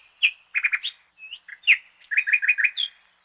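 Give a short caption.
Rapid bird-like chirps, a dozen or so short tweets in quick runs.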